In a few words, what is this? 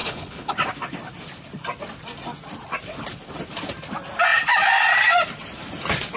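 rooster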